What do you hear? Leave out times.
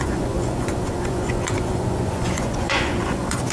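Small, irregular metal clicks and ticks of the factory nuts being started and threaded by hand onto the small 6 mm studs of a Ford Bronco's front roof-rack mount.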